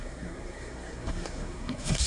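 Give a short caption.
A few faint handling clicks.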